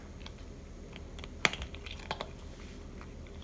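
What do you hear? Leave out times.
A cat crunching and chewing dry kibble in many quick, irregular bites, eating hastily.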